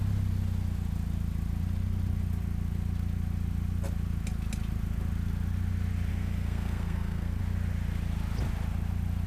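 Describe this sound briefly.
Volkswagen Scirocco 16V's four-cylinder engine idling steadily as the car comes to a stop, heard from outside the car beside the driver's door.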